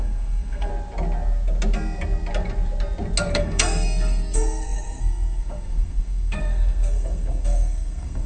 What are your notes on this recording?
When I arrived in my B&B for the Tuned City workshops, I noticed the amazing sounds of the wardrobe and the mismatched hangers inside it. I immediately documented the sounds of these coathangers inside this nice creaky old wardrobe, knowing that as soon as I put my clothes inside it, the soundwaves will not be as resonant. Recorded with SP-TFB-2-80018 Sound Professionals Low Noise In-Ear Binaural Microphones, hung over the bar inside the wardrobe where the coathangers hang, so as close to the sound source as possible.